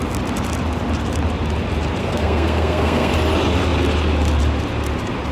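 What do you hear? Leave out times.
Street traffic.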